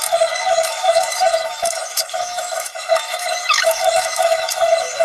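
Light clicks and taps of plastic and metal as a laptop battery pack is handled and set into the open chassis, with one louder scrape about four seconds in, over a steady background hum.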